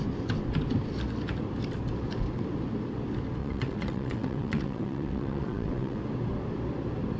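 Computer keyboard being typed on: a scattered run of key clicks that stops about four and a half seconds in, over a steady low background rumble.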